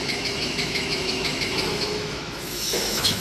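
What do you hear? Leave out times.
Automatic glue-lamination toilet paper and kitchen towel rewinding machine running.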